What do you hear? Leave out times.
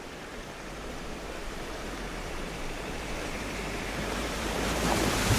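Ford Ranger Raptor's diesel engine running steadily as the truck drives through a shallow creek crossing, over rushing, splashing water.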